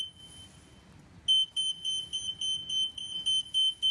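AS2001 walk-through metal detector gate sounding its alarm, the signal that it has detected metal: a rapid, high-pitched beep about four times a second. The beeping stops about half a second in and starts again about one and a half seconds in.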